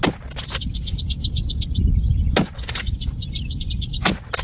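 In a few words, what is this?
rifle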